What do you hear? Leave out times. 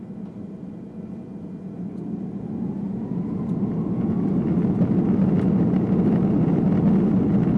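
Airbus A340-600's four Rolls-Royce Trent 500 turbofans spooling up to takeoff thrust, heard from the cabin over the wing.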